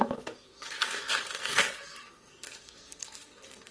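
A brief voice sound at the start, then about a second of rustling and light clattering from things being handled, fading to a quieter stretch.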